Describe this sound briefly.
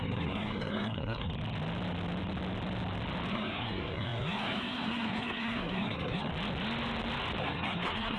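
Monster truck engine revving hard again and again, the pitch climbing and dropping as the throttle is worked, loud throughout.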